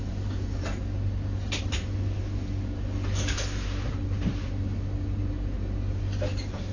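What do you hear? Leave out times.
Steady low drone of a Stadler GTW 2/6 diesel multiple unit's drive, heard inside the driver's cab.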